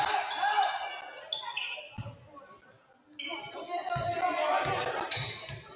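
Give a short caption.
Basketball dribbled on a hardwood gym floor, its bounces repeating, mixed with short high sneaker squeaks and players' shouted voices, all echoing in the large hall.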